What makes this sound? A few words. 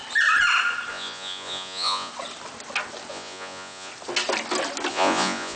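dog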